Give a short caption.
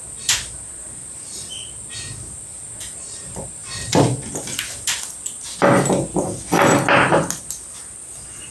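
Handling noise of a plastic LED bulb and a soldering iron on a wooden workbench.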